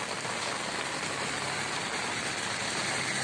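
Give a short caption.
Heavy rain falling steadily on a flooded road.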